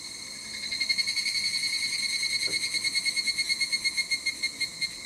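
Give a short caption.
Insects singing in summer woodland.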